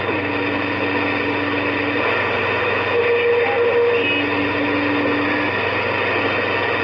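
CB radio receiver putting out steady static hiss on an open channel. A low steady whistle sounds twice and a higher one once, each lasting a second or two.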